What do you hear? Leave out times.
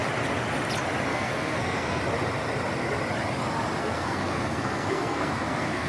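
Steady rushing of a waterfall, river water pouring over rocks in rapids.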